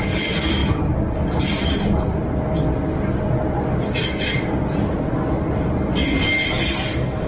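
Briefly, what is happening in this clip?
MTR M-Train electric metro train running underground, heard from inside the carriage: a loud, steady rumble of wheels on rail with a steady hum.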